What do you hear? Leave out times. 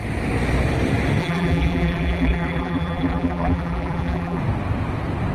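City road traffic: a steady hum of cars on the street.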